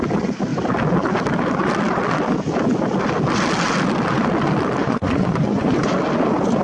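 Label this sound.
wind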